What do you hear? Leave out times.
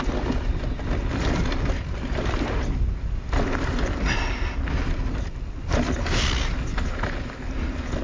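2021 Mondraker Crafty Carbon R electric mountain bike descending a trail: knobby tyres rolling over dirt and rock, with frequent knocks and rattles from the bike. Wind rumbles on the microphone.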